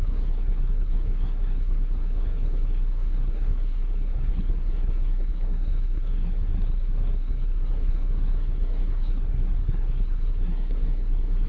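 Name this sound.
bus engine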